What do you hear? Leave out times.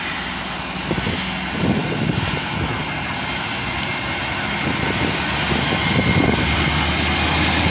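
GWR Class 802 bi-mode train arriving at a platform.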